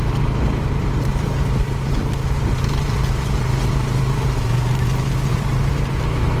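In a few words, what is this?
ATV engine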